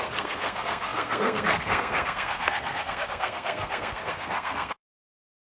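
Baren rubbed in quick, even back-and-forth strokes over the back of Hosho paper on an inked woodblock, a rhythmic rubbing hiss: burnishing to transfer the pigment onto the print. It cuts off suddenly near the end.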